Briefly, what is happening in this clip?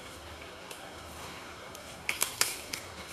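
Irregular metal clinks and scrapes from a stainless steel dog food bowl being handled while raw meat is fed from it, some clinks ringing briefly.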